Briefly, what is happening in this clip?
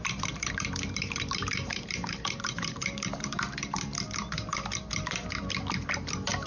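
Metal fork beating two eggs in a glass bowl.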